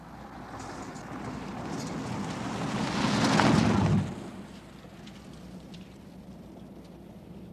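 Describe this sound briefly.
A car approaching on a dirt road, its engine and tyres growing steadily louder as it nears and passes close.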